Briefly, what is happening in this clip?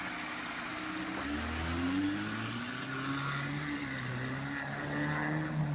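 Niva 4x4's engine revving, its pitch rising and falling under load as it drives through a ford.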